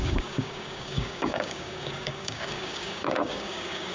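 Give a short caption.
Honeybees buzzing around an open hive, with a few light clicks and knocks as the wooden frames are pushed apart and one is lifted out.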